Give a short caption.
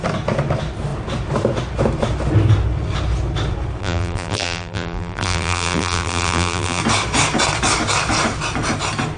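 Steel spoon and pot sounds.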